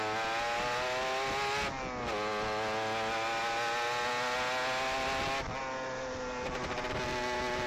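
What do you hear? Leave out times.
Derbi GPR 125 motorcycle engine heard onboard under hard riding.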